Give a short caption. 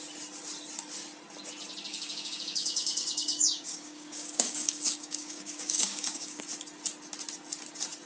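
Brown packing tape being peeled and ripped off a cardboard box, in repeated tearing bursts, with the cardboard flaps rustling and crackling as the box is pulled open.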